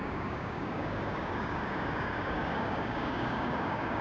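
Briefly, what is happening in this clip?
Three blasts of a train horn, each one steady single-pitched tone.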